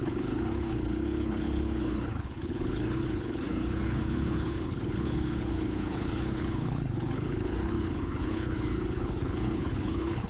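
Dual-sport motorcycle engine running under the rider, the throttle opening and closing as it works over rough ground, with brief dips about half a second and two seconds in. Near the end the engine note drops as the throttle closes.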